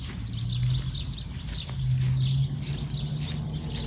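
Insects buzzing in a steady high drone while birds chirp over and over; a low droning note swells twice, about half a second in and again around two seconds in.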